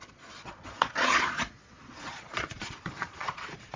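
Corrugated cardboard being handled and pressed by hand: a sharp crackling rasp about a second in, then softer rustling and scraping.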